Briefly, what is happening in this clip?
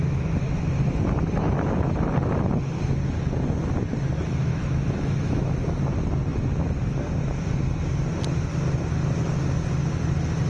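Tour boat's engine running with a steady low drone, under a rush of wind on the microphone and water along the hull.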